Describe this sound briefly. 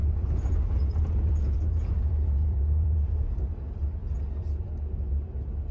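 Shuttle bus running, heard from inside: a steady, deep rumble of engine and road noise.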